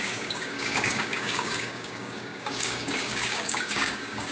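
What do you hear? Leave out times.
Tap water running into a basin at a kitchen sink while hands rinse and swish leafy vegetables, with irregular splashing.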